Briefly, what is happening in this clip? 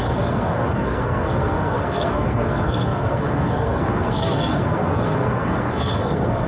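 Outdoor street ambience.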